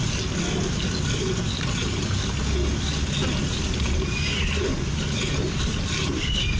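Hand milking of a desi cow: milk squirting from the teats into a steel pail, faint and steady.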